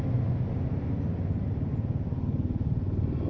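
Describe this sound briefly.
Motor vehicle engine running steadily with road noise while driving, a low hum.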